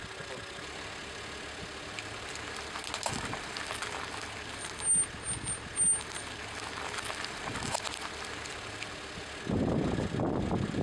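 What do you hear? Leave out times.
A car tyre rolling slowly over small objects laid in a row, first plums, squashing and cracking them with sharp pops and a stretch of dense crunching, over the car's idling engine.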